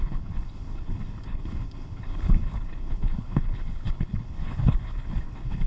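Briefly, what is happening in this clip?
Mountain bike riding fast over a rough, muddy track: a rumble of tyres and wind buffeting the microphone, with frequent clicks and rattles from the bike jolting over stones.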